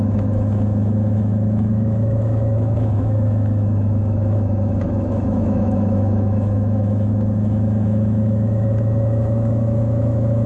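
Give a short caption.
Motorcycle engine running at a steady cruising pace with a constant hum.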